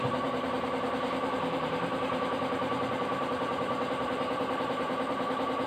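A motor running steadily: an even hum that holds its pitch, with a fast, regular pulse.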